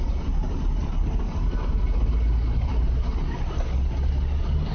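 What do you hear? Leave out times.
City street traffic: a steady low rumble of idling vehicle engines.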